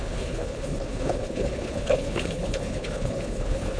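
Car tyres rolling over freshly laid slurry-seal asphalt, with loose asphalt grit crackling and pattering up into the wheel wells, heard from inside the cabin. One sharp click about two seconds in.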